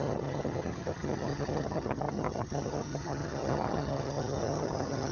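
Motorcycle engine running steadily while riding, mixed with a constant rush of road and wind noise.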